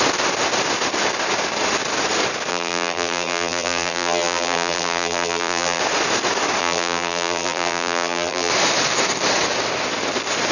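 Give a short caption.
Wind rushing over the microphone of a camera on a moving motorcycle, with the engine faint beneath it; the rush fades steadily as the bike slows.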